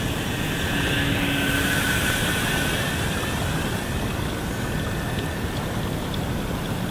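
Electric motor and propeller of an RC glider, a faint whine during the first three seconds that drops slightly in pitch as the plane flies past, over a steady rushing background noise.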